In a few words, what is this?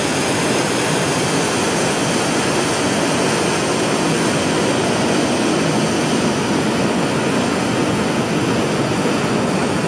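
rocket engine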